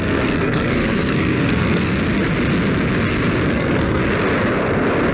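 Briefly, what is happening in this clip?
Steady rushing roar of wind over the microphone and wheels rolling on asphalt while riding along a paved road, loud and even throughout with no engine note or rhythm.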